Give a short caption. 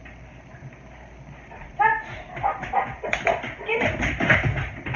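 Dogs whining and yipping in several excited spells, with some clicks and thumps between the calls.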